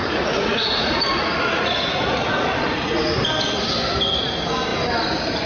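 Basketball players' sneakers squeaking on a hardwood court, many short high squeaks scattered through, over the steady noise of a gym full of voices.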